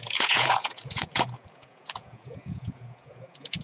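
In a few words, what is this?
card pack wrapper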